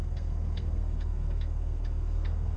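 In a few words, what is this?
turn signal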